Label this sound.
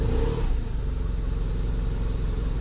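motorcycle engine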